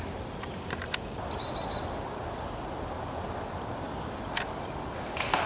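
Outdoor woodland ambience with a steady low rumble, a short quick run of high bird chirps about a second in, and a few sharp clicks and knocks, the loudest near the end.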